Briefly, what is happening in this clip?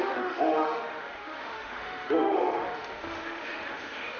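Voices calling out and talking throughout, with crowd noise behind them.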